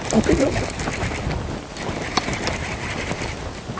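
Baitcasting reel being cranked to bring in a hooked smallmouth bass just after the hookset, with scattered light clicks. A brief murmur of a man's voice near the start.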